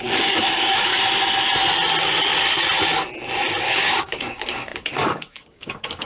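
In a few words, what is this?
electric drill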